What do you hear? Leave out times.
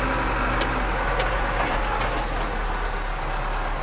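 Tractor engine running steadily under way, heard from inside the cab.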